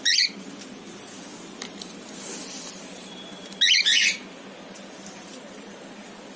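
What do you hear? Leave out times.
Cockatiel calling.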